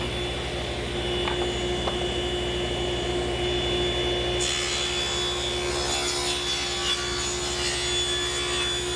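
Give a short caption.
Table saw running, cutting a taper along a kerfed board fed through a tapering jig.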